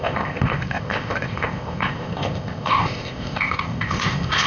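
A dog crunching and chewing a Takis rolled tortilla chip: irregular crisp crunches, the loudest cluster about four seconds in.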